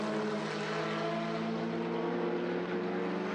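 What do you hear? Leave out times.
Several racing cars' engines passing at speed one after another, their notes falling and rising through gear changes and as they go by, often more than one engine at once.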